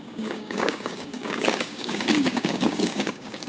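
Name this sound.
paper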